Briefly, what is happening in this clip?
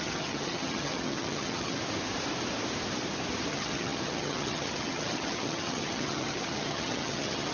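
Steady rush of river water pouring over a low, wide waterfall and churning across rocks.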